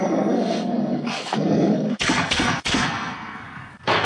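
An animal growl, dog-like and rough, for about the first one and a half seconds, followed by a few short, harsh sounds in the second half.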